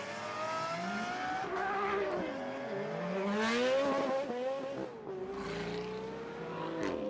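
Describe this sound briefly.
Supercar engines accelerating, each rise in pitch falling back at a gear change.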